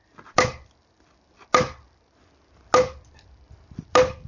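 A sledgehammer striking the back of an axe head stuck in a log, four ringing metal-on-metal blows about a second apart, driving the axe into the wood to split it.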